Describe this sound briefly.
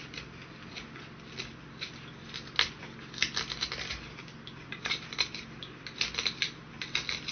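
Knife whittling a wooden spoon by hand.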